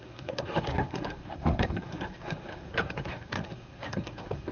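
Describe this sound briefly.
Irregular small clicks, taps and scrapes of a small screwdriver working the wire terminals of a plastic Honeywell HZ311 zone control board, with thermostat wires being handled.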